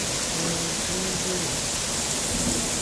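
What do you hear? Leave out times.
Steady hiss of rain mixed with wet snow falling.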